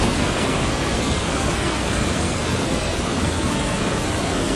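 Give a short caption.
Waterfall cascades rushing over boulders: a loud, steady, unbroken wash of white water.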